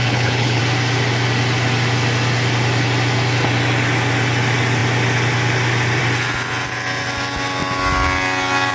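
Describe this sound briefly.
Bench spindle moulder (table shaper) running with a steady hum while its bearing-guided cutter shapes the edges of a solid-wood door panel. The rough cutting noise comes and goes in several passes as each edge is fed past the cutter.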